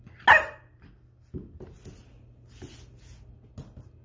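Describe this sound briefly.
10-week-old French Bulldog puppy barking.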